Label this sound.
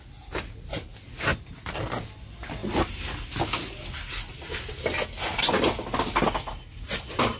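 metal parts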